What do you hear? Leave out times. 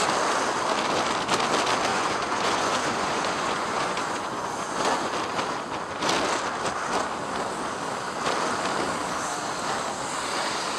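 Wind and road noise from a moving bicycle, heard as a steady rushing hiss.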